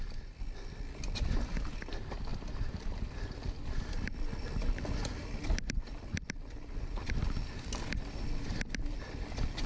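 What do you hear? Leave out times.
Mountain bike rolling fast over a dirt trail: steady rumble of tyres and wind buffeting the microphone, with scattered sharp clicks and knocks from the bike over bumps.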